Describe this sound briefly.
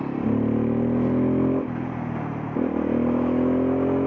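Bajaj Pulsar F250's single-cylinder engine and exhaust under way, revving up hard again and again with a break at each upshift.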